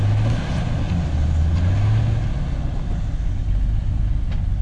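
SUV engine working under load as it crawls up a rocky ledge, its low revs swelling twice and then settling.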